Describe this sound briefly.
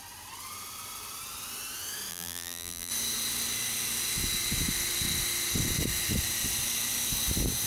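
Small electric RC toy helicopter spinning up.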